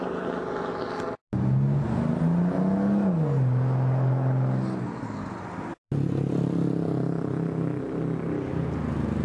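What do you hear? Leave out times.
Cars accelerating along a street one after another, their engines revving up and falling back as they pull away and pass.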